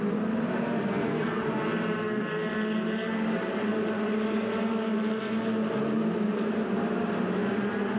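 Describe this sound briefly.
Several BriSCA F2 stock car engines running hard together on a shale oval, a loud, steady engine note with pitches rising and falling as the cars lap, brake and accelerate past one another.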